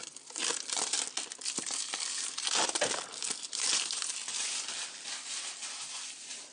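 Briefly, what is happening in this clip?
Plastic shrink-wrap being torn and peeled off a cardboard figure box, crinkling and crackling unevenly.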